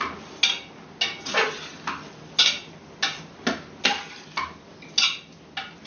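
A spoon stirring chicken pieces through sauce in an Instant Pot's stainless steel inner pot, clinking and scraping against the metal about twice a second at uneven intervals.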